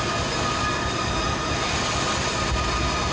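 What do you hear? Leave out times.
A railside railcar shaker clamped to a hopper railcar runs steadily, vibrating the car so its load of sand flows out through the bottom gate.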